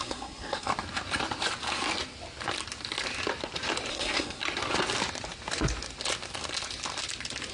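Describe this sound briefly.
Hands tearing open a small blind-box pin package and crinkling its wrapping: irregular crackles and tearing with scattered sharp clicks.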